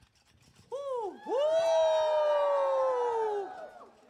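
Several women's voices cheering together: a short whoop about a second in, then one long shared 'woo' that slowly falls in pitch and fades just before the end.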